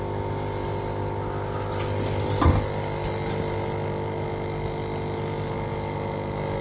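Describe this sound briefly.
Steady electrical hum from running aquarium equipment.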